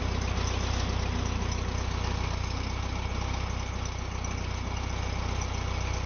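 Air-cooled flat-four engine of a 1967 VW Beetle idling steadily at about 1200 rpm. That is a fast idle, well above the 800 rpm it is meant to idle at, so the idle speed still needs adjusting.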